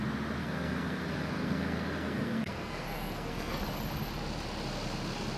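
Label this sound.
vehicle engine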